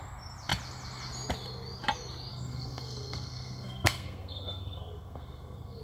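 A steel spade knocking into the ashes and ground of a spent campfire as the ash is broken up and spread: four sharp strikes, the loudest about four seconds in. Birds sing throughout.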